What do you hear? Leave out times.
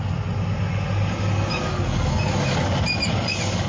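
Pierce fire engine's diesel engine running at a steady idle close by, a continuous low rumble.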